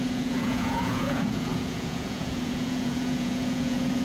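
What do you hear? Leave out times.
Doosan Lynx 220LMA CNC turning center running with a steady hum.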